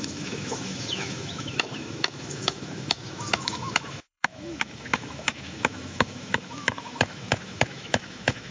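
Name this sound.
machete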